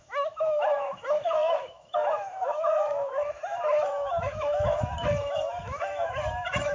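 Hunting dogs baying and howling on a trail, several voices overlapping in a continuous chorus of bending, wavering calls.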